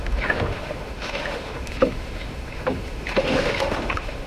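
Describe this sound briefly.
Shallow sea water splashing and sloshing in irregular bursts as a set net's float line is hauled in by hand.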